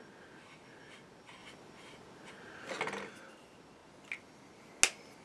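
Small hobby tools being handled and set down on a workbench: a short rustle about three seconds in, a light tick, then a sharp click about five seconds in.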